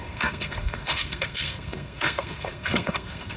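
Tissue paper rustling and crinkling as hands dig into a packed box and lift out a card. The sound is faint, with a scatter of short crackles.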